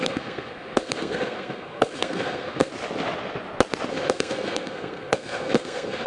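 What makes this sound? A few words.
firework battery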